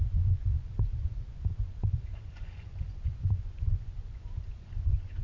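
Wind buffeting a camera microphone in an uneven, gusting low rumble, with a few soft knocks.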